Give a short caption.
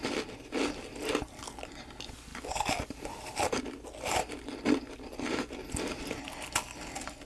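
A person biting and chewing chunks of humidifier frost: continuous dense crunching and crackling.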